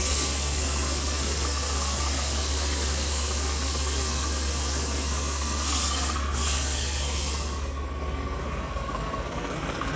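Air hissing out of a tractor tyre valve as the tyre is let down, cutting out briefly about six seconds in and stopping a second or two later. A Swaraj 855 tractor's diesel engine idles steadily underneath.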